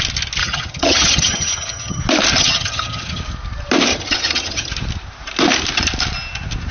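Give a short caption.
Hatchet chopping dry branches on a wooden stump.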